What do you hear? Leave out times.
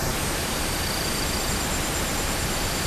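Steady hiss of pink-type noise, even across the whole range from deep to very high.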